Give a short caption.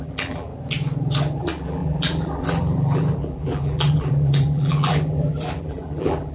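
A person eating close to the microphone, biting and chewing fruit with many sharp, wet mouth clicks and smacks.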